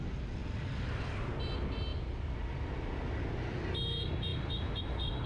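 Street traffic: a steady rumble of engines and wind noise. Two short high beeps of a vehicle horn come about a second in, and a run of quick high beeps, about four a second, fills the last two seconds.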